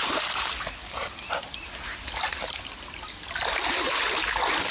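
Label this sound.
dog splashing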